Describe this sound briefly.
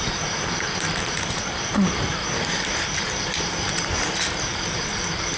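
Crickets chirping steadily in the background.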